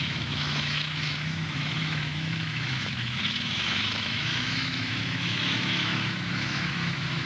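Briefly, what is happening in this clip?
Demolition derby car engines running hard together in a steady drone, their pitch shifting slightly as the cars push against each other.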